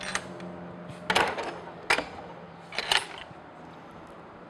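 Aluminum horse-trailer escape door being swung shut and latched: a few light metal clicks, then three louder metallic clanks about a second apart.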